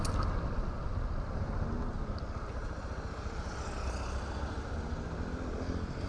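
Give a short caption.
Yamaha Lander 250's single-cylinder four-stroke engine running under the rider, heard from a helmet camera.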